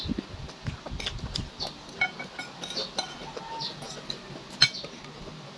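Metal spoon clinking and scraping against a bowl of rice and dried fish, a few sharp taps scattered through, as someone eats.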